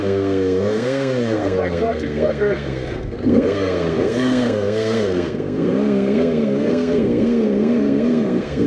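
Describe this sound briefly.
Dirt bike engine revving hard under load on a steep rocky climb.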